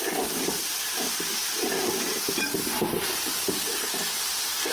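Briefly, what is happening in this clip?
Tomatoes, small onions and green chillies sizzling steadily in hot oil in a pan with a constant light crackle as the tomatoes cook down to a pulp.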